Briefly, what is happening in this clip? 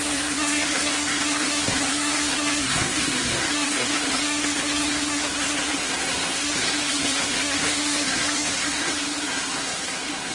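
Small rock waterfall: water trickling and splashing down over stones in a steady rush, with a steady hum underneath.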